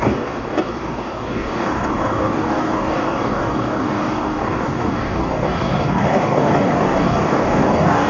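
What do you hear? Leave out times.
Mercedes-Benz Actros 3341 truck engine heard from inside the cab, working under load over rough off-road ground.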